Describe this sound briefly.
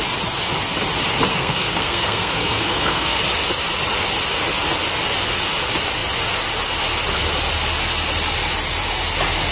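Steady hiss of steam from a steam locomotive, with a small locomotive engine running low underneath.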